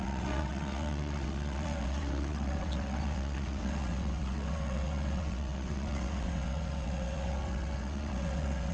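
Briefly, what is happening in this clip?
Wacker Neuson 901s skid-steer loader's 50 kW diesel engine running steadily under working load, heard from inside the cab, with a whine above it that wavers up and down in pitch.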